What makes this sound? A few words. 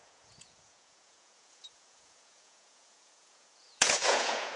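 handgun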